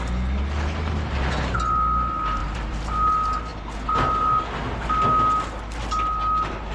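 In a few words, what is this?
back-up alarm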